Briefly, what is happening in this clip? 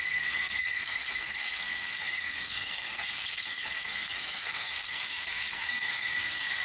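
Fish frying in a metal pan over a wood fire.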